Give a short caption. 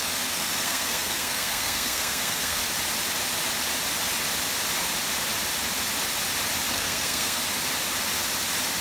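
Waterfall pouring down a rock face into a pool: a steady, even rushing hiss that never changes in level.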